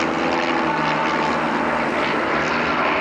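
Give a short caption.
Light single-engine propeller planes flying over in close formation, their piston engines droning steadily with several engine tones sounding together.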